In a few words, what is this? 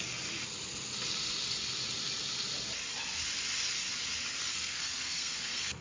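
frying steak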